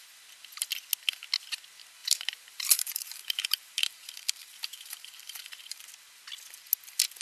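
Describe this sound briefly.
Thin wooden panel boards of thermally modified sauna paneling being handled and set against one another, giving light, irregular clicks and clacks. This is the sound of pieces being dry-fitted around a box base.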